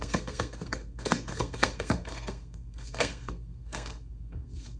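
A deck of oracle cards being shuffled overhand in the hands: a quick run of light card flicks and slaps for about two seconds, then sparser ones.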